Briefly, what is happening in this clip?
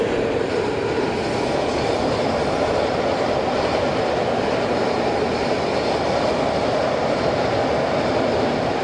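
Passenger coaches passing close at speed, their wheels on the rails giving a loud, steady noise with a high-pitched hiss.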